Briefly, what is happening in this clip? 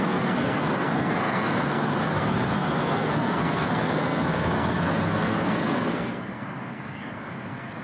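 Steady outdoor hum of distant road traffic.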